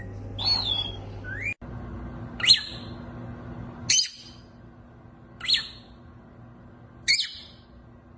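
An Indian ringneck parakeet gives short whistled calls that rise and fall. After a cut, a peach-faced lovebird gives five sharp, high chirps about a second and a half apart.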